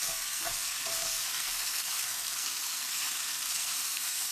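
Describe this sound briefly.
Thinly sliced Dall sheep meat sizzling in a hot wok, stirred and scraped with a spatula.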